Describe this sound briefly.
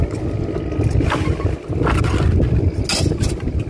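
Small fishing boat on the water: a steady low hum runs throughout, with irregular knocks and clatter over it.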